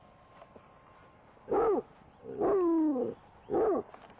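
Basset hound baying three times: a short bark, a longer drawn-out bay that falls in pitch, then another short bark.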